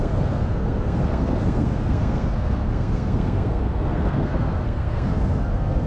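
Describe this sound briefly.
Car driving along city streets: a steady low rumble of road and wind noise.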